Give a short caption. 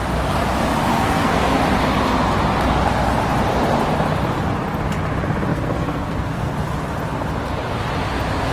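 Road traffic: a steady wash of passing cars.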